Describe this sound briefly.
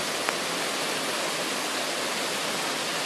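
Steady rushing of a shallow mountain river running over rocks.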